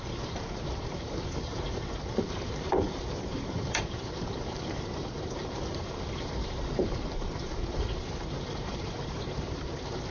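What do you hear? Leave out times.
Steam condensing in a 2-inch acrylic pipe makes a steady bubbling, hissing noise, with 1% air from a bicycle pump keeping water hammer suppressed.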